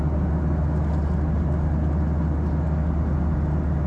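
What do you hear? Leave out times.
Cabin noise of a Boeing 737-800 airliner in cruise flight, heard from a window seat: a steady, unchanging low drone.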